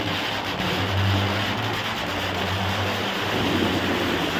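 A 10,000-shot firecracker string (ladi) bursting in a rapid, unbroken crackle, the individual bangs merging into a dense, loud, steady din.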